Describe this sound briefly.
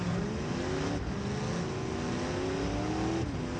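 Demolition derby car's engine, heard from inside the stripped cabin, revving up and down repeatedly as the car drives and maneuvers, its exhaust pipes standing straight up through the hood.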